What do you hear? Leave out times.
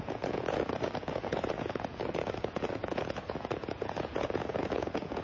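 A truckload of fireworks set off by a crash, going off all at once: a continuous barrage of bangs and crackling with no break.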